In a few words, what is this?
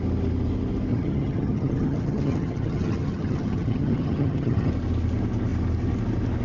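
ferry engine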